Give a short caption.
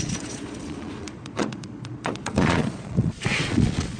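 A bunch of keys jangling.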